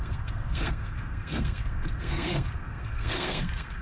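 Blue painter's tape being peeled off a car's window glass in about four short ripping pulls.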